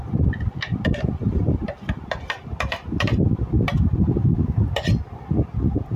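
Steel mixer jar clinking and knocking against a wire-mesh strainer and steel bowl as thick mango pulp is poured out, with a steel spoon scraping in the strainer near the end. A dozen or so sharp metallic clicks over dull handling thumps.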